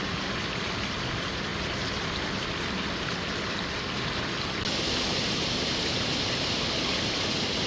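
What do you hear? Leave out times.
Steady rush of a rocky mountain stream and small waterfall, running water over stones.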